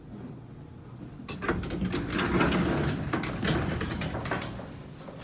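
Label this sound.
elevator door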